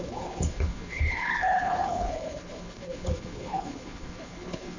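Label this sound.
computer mouse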